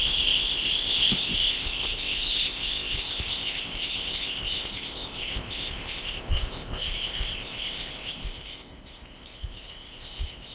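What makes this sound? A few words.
bird flock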